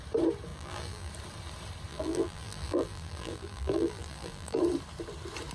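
Spatula stirring food in a pan: short irregular strokes about once a second, with a few sharper clacks among them.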